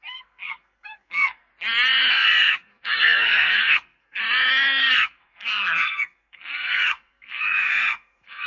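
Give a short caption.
A monkey or ape calling over and over in short, high, rising-and-falling calls.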